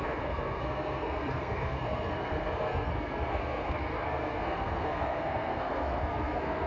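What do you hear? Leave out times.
5300 series electric train running through a subway tunnel, heard from inside the front car: a steady rumble of wheels and running gear with a faint steady whine.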